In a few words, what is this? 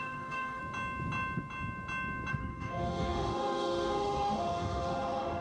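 crossing bell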